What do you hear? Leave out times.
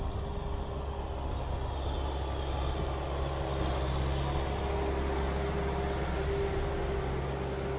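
Kubota M6040 SU tractor's four-cylinder diesel engine running steadily under load while it works a rotary tiller through wet paddy mud.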